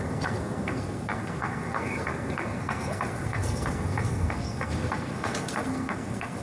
Reuterstrasse: Balcony Recordings of Public Actions - Public Clapping Day 02
Recorded from my balcony on a Sony PCM D100
Deutschland, 22 March 2020